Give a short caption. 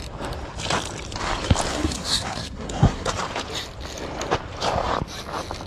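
Daiwa saltwater spinning reel being cranked close to the microphone, with irregular crunching and scraping clicks from the reel and handling.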